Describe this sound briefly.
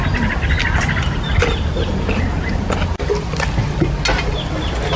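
Close-up chewing and lip-smacking as someone eats, with scattered small clicks and chickens clucking in the background.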